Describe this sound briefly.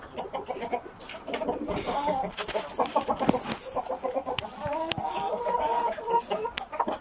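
Aseel rooster clucking and calling.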